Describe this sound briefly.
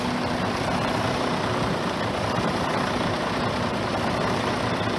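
Diesel engine of a 2014 Freightliner road tractor running steadily at idle.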